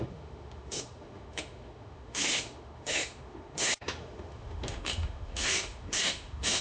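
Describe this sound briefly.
Ratchet wrench tightening the mounting nuts and bolts of a car's rear bumper side splitter.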